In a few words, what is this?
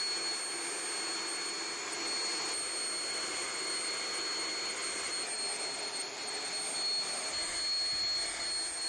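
ducted fan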